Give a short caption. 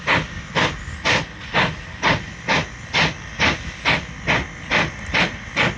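Narrow-gauge 4-6-0 steam locomotive No. 168 working a passenger train.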